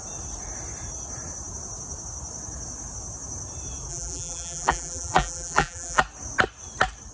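Baton striking the spine of an LT Wright Forest Trail knife to split a log into quarters. About four and a half seconds in, a quick, even run of sharp knocks begins, a little over two a second.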